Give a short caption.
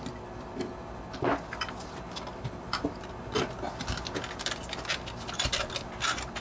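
Irregular light clicks and small knocks of a Mini Tonka toy truck's metal chassis, wheels and parts being handled and pressed together during reassembly.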